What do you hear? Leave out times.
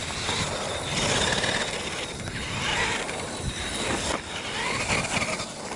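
Radio-controlled electric scale trucks racing on dirt, their motors whining up and down with the throttle over a steady noise, with a few sharp knocks.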